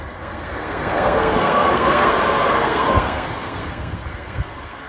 Soundscapes > Urban
The sound of a passing tram recorded on a phone in Tampere
field-recording, Tram, railway